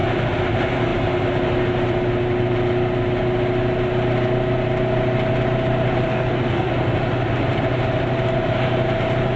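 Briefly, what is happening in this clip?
Goggomobil's air-cooled two-stroke twin engine running at a steady cruising speed, heard from inside the car with road and wind noise. The engine note holds an even pitch throughout.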